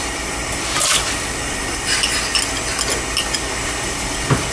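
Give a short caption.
Metal kitchen utensils clinking against pots and dishes.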